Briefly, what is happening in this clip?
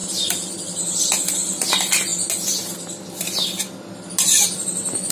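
A spoon clinking and scraping against steel as thick ground poha paste is scraped out of a mixer jar into a steel bowl of rice batter, in irregular strokes with no steady rhythm.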